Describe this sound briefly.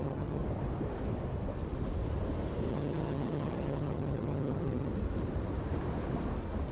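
Sea waves washing and splashing against jetty rocks, swelling and easing as each surge comes in, with wind rumbling on the microphone.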